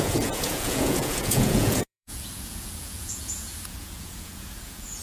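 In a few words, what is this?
rain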